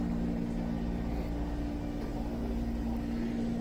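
A steady low mechanical hum with a few held low tones, the sound of the shop's running machinery such as its air handling.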